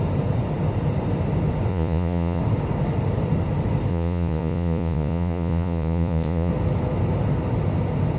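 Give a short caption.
Steady jet airliner cabin noise during descent: the low rumble of the engines and rushing air, with a steady mid-pitched hum over it.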